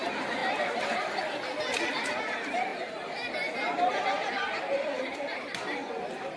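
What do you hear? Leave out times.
A crowd chattering: many voices talking and calling out over one another at once, with no single speaker standing out.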